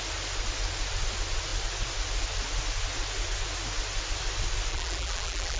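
Loud, steady static hiss across the whole range with a low hum beneath it, unchanging throughout.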